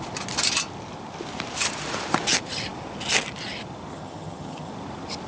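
Ferro rod struck with a metal scraper over a brass alcohol burner to light the fuel: four short rasping strikes in the first four seconds.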